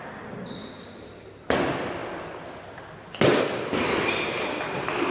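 Table tennis ball clicking off bats and table in a rally, with two loud knocks that ring on in the hall, about two seconds in and again a second and a half later.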